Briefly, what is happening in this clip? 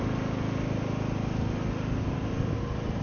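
Off-road 4x4's engine running steadily at low revs.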